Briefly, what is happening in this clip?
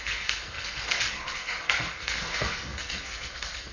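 Dog claws clicking and scrabbling on a wooden floor as an adult dog and a cavoodle puppy play.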